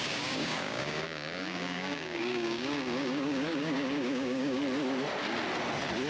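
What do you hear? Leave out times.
Two-stroke Honda CR250R motocross engine heard onboard at race pace. The revs rise and fall quickly and repeatedly.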